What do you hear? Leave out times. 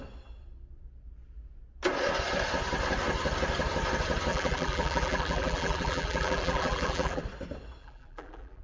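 Briggs & Stratton 20 HP Intek engine of a Craftsman riding mower cranked over by its starter in two tries.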